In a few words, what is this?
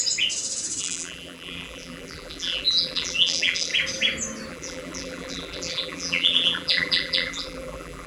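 songbird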